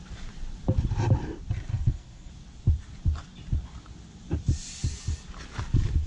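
Handling noise from a handheld camera: irregular low thumps with a few sharp knocks, and a short rustling hiss about four and a half seconds in.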